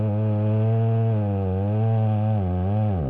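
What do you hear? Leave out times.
Stihl 070 chainsaw's big single-cylinder two-stroke engine running flat out under load, ripping lengthwise through a timber beam. The engine note is steady and loud, its pitch wavering slightly up and down as the chain bites.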